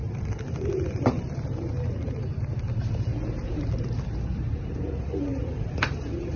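A flock of Saharanpuri high-flyer pigeons cooing in low, scattered murmurs over a steady low hum. Two sharp clicks sound, one about a second in and one near the end.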